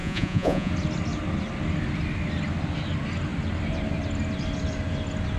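Open-air ambience: a steady low rumble of wind and background noise with faint birds chirping, and a single short click a little under a second in.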